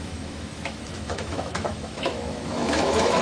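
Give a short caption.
Electric domestic sewing machine. After a few light clicks as the fabric is set under the presser foot.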